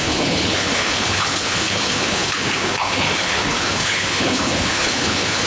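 Steady rushing, rain-like hiss of a working milking shed, with two short clicks about two and a half and three seconds in.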